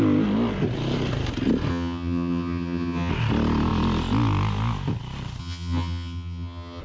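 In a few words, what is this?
dirt bike engine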